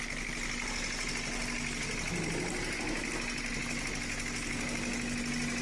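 Small electric water pump's motor running steadily with a fast, even buzz as it drives a thin jet of water through a hose nozzle.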